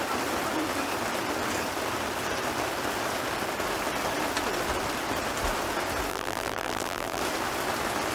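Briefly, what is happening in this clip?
Rain from a sudden summer shower falling steadily, an even hiss that holds throughout.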